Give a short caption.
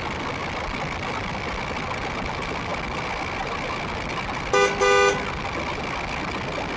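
Electric RC buggy's motor and drivetrain whining at a steady pitch while cruising, with tyre and wind noise on the onboard camera.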